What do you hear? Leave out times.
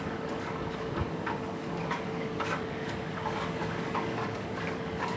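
Irregular light clicks and taps of plastic water fittings being handled and screwed onto the inlet of a Panasonic instant water heater, over a steady hum.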